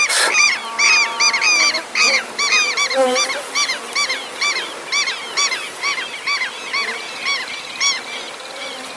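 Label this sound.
bird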